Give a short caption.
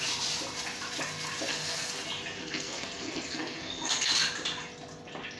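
Water spraying from a handheld hose spray (health faucet) onto a plastic AC filter mesh over a washbasin: a steady hiss of spray and splashing water.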